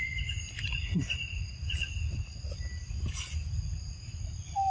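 Steady insect chorus with several high ringing tones, over a low outdoor rumble. A brief sharp sound about a second in is the loudest moment, and a short falling tone comes near the end.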